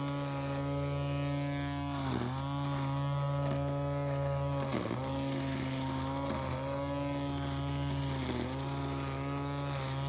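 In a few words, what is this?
string trimmer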